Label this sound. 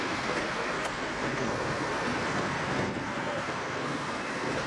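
truck stop ambience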